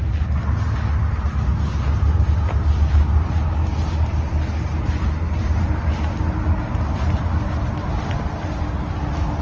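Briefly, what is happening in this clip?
Losi Super Rock Rey 2.0 RC truck's brushless electric motor whining faintly and steadily as the truck is driven slowly back across grass, under a steady low rumble.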